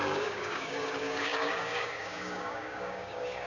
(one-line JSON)
{"title": "Madison International Speedway - ARCA Midwest Tour Qualifying", "date": "2022-05-01 12:45:00", "description": "Qualifying for the Joe Shear Classic ARCA Midwest Tour Super Late Model Race at Madison International Speedway. The cars qualify one at a time each getting two laps to set a time.", "latitude": "42.91", "longitude": "-89.33", "altitude": "286", "timezone": "America/Chicago"}